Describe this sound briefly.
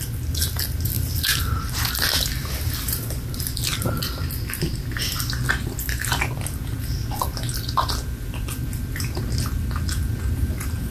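A puppy chewing and crunching mashed raw chicken wings, bone in. Faint, irregular wet clicks and crunches, with a few louder crunches scattered through.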